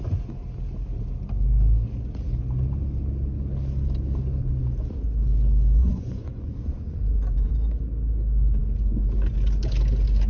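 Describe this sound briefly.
An off-road vehicle's engine running low and steady as it drives a rough dirt trail, heard from inside the cab.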